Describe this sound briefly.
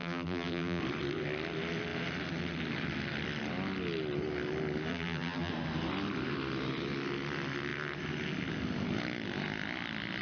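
230 cc motocross bikes' engines revving hard and easing off again and again as they race past, several bikes at once, the pitch rising and falling with each throttle change.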